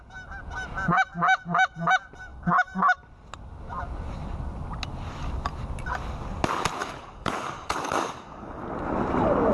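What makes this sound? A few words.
goose call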